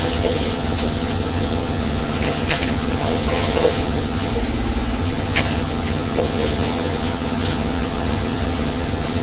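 A steady low hum runs throughout, like a kitchen fan or appliance motor. A few light clicks and taps sound over it as the spatula lifts shrimp from the frying pan onto paper plates.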